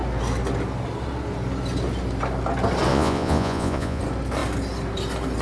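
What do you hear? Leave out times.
Komatsu PC200 hydraulic excavator's diesel engine running steadily while it digs, with scattered light clanks of the arm and bucket.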